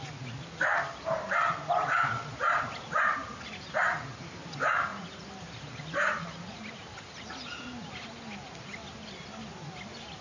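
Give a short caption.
A dog barking.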